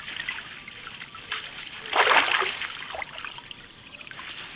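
Water splashing and sloshing as hands work a mesh net fish trap in shallow muddy water, with one louder splash about two seconds in.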